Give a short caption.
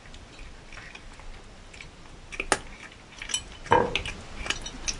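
Two cats chewing fish and dry food from bowls.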